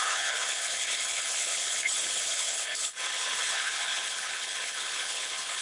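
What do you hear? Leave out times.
Drill press boring a hole through a steel flat bar.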